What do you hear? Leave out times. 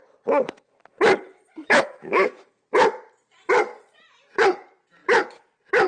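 English mastiff puppy barking close up.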